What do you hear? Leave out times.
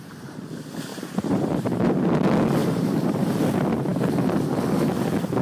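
Water rushing and splashing along the hull of a sailing yacht under way, with wind buffeting the microphone.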